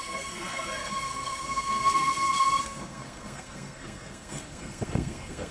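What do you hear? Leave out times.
Whistle of an approaching steam rack-railway locomotive.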